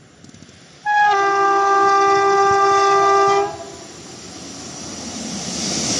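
Approaching passenger train sounds one long horn blast of about two and a half seconds, a steady chord of tones. After the horn stops, the running noise of the train swells steadily as it nears.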